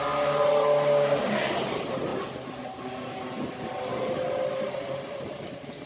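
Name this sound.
race car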